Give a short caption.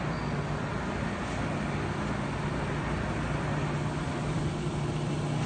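Kitamura Mycenter-2Xi vertical machining center running with its spindle at 5,000 RPM in high gear.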